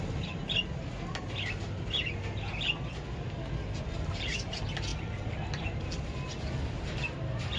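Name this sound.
lovebird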